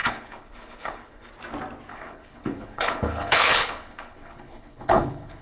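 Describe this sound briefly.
Handling noises of tools and parts.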